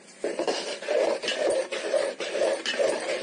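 Metal spatula stirring rice flour into thick cooked jaggery syrup in a metal pot, scraping and knocking against the pot about twice a second.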